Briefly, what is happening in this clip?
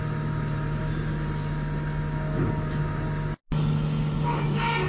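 Heavy scrap-processing machinery running with a steady low engine hum, broken by occasional clanks and bangs of heavy steel scrap being handled and fed into an inclined scrap shear.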